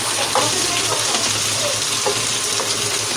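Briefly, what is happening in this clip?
Crab pieces in a spice masala sizzling in a frying pan while a wooden spatula stirs them, with scattered light scrapes and knocks against the pan. This is the stir-frying stage that works the masala into the crab.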